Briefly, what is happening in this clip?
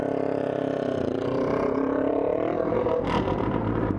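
A 1999 Kawasaki ZX-9R Ninja's inline-four engine accelerating away.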